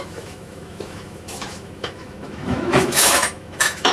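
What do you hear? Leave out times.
Kitchen cutlery drawer handled and a knife and fork rattled as they are taken out.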